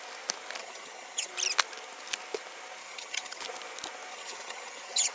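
Cardboard box being opened by hand: light scratches, rustles and clicks of the cardboard flaps and lid, with a few short squeaky scrapes.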